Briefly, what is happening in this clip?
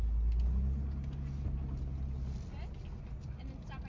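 Ford Bronco heard from inside the cabin while it drives a dirt trail.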